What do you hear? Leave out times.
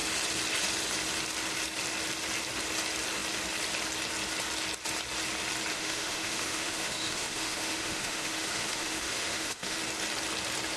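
Chicken pieces sizzling in oil in a stainless steel pan over a steady low hum.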